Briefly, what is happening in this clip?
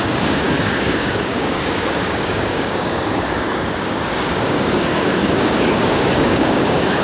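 Ocean surf breaking and washing over the shallows in a continuous rush, with wind buffeting the microphone.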